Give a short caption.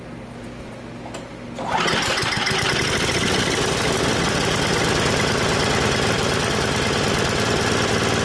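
Tecumseh HSSK40 Snow King four-stroke single-cylinder snowblower engine, pull-started on its freshly rebuilt carburetor.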